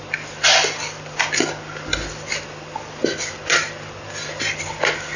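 Risen yeast dough being knocked back and kneaded by hand in a plastic bowl: quiet, irregular taps and clicks as the dough and fingers press against the bowl.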